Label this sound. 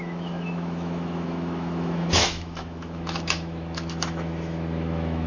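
air rifle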